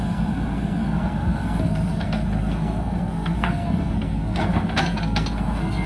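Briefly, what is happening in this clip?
JCB backhoe loader's diesel engine running steadily under load as the backhoe arm digs and drags loose soil, with scattered clanks and knocks from the bucket and boom.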